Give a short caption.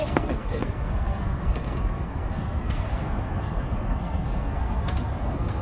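Outdoor walking ambience: a steady low wind rumble on the microphone, with passers-by talking now and then.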